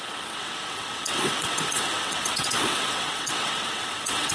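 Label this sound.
computer mouse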